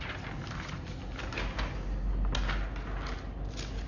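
Sheets of paper rustling and sliding as they are handled and shuffled on a tabletop, with one sharp tap about two and a half seconds in.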